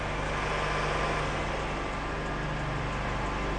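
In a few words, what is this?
mower engine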